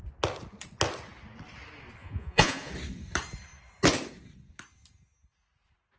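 A series of rifle shots from a suppressed .308 rifle: sharp cracks about half a second to a second and a half apart, the two loudest about two and three and a half seconds in, the last fainter one near five seconds.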